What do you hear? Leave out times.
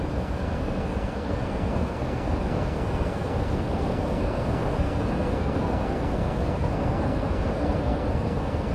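Alstom Metropolis Sydney Metro train heard from inside the passenger car while under way.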